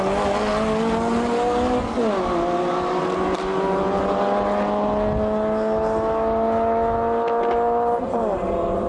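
A tuned 1700cc Ford Crossflow four-cylinder in a Mk1 Ford Fiesta accelerating at full throttle down a drag strip. Its pitch climbs steadily in each gear and drops sharply at the upshifts, about two seconds in and again near the end.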